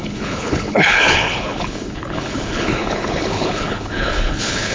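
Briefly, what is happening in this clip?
Kayak paddling: a double-bladed paddle dipping and pulling through the water in repeated strokes.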